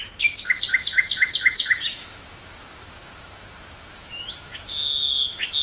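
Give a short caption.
Common nightingale singing two phrases.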